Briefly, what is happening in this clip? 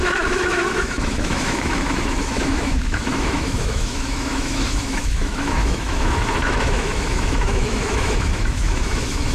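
Mountain bike rolling fast down a packed-dirt trail: tyres on dirt and the bike rattling over bumps, under a heavy low rumble of wind on the camera microphone.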